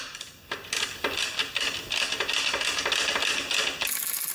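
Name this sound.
ratchet wrench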